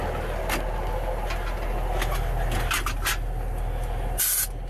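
Volvo White truck's diesel engine running steadily, heard from inside the cab, with a few sharp clicks from the dashboard controls and a short burst of air hiss about four and a half seconds in.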